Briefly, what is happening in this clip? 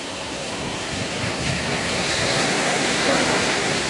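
Small sea waves breaking and washing up on a sandy beach: a steady rush of surf that swells and eases.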